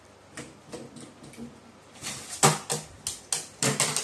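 An irregular run of sharp taps and knocks on a hard surface, a few faint ones early and then about eight louder ones close together from about two seconds in.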